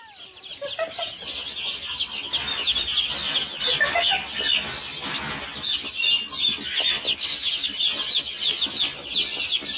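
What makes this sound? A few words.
chicks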